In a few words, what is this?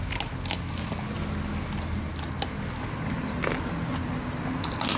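dog chewing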